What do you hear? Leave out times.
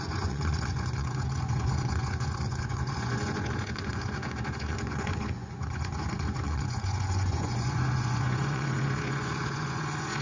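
Lifted mud-bog truck's engine idling loudly as a steady low drone.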